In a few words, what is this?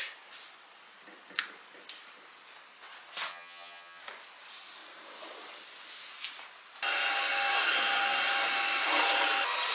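mattress wiping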